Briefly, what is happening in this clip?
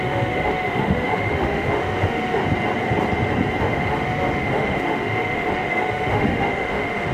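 Metal lathe running steadily, a drive whine held over a rough mechanical rumble.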